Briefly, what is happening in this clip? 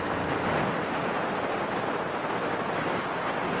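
Wind buffeting the microphone and water rushing past a moving motorboat, with a low, steady engine hum underneath.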